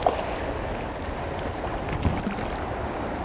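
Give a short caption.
Steady rush of a shallow, rocky stream flowing.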